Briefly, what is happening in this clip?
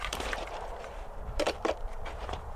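Thin scrap-wood slats being snapped: a few sharp wooden cracks.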